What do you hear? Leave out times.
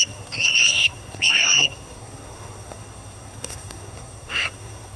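Ospreys calling: a rapid chattering burst.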